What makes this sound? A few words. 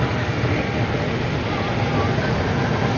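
car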